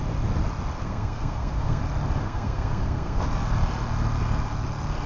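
Ducati Monster motorcycle under way, its L-twin engine running with a steady low drone under road noise.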